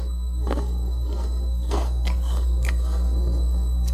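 Close-up chewing of a mouthful of crunchy assorted peanuts: about half a dozen sharp, irregular crunches. A steady low electrical hum runs underneath.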